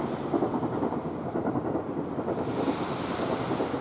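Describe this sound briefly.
Small waves washing onto a sandy beach, a steady rumbling surf noise with wind buffeting the microphone.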